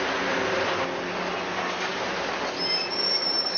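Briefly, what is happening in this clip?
Demolition excavators, a Kiesel KMC 600 multi carrier and a CAT 320F, working with their diesel engines and hydraulics running steadily under load. Their grapple and shear crunch, grind and scrape on concrete rubble and steel.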